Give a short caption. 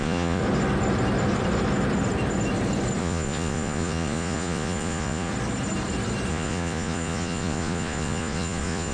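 Potato harvester at work behind a John Deere tractor: a steady mechanical din of the tractor engine and the harvester's chain conveyors rattling as they carry potatoes.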